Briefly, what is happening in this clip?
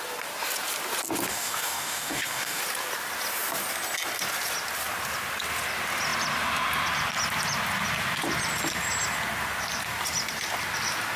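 Kittens scampering and scuffling on a concrete ledge: faint scattered taps and scuffs of paws, with a few sharper clicks.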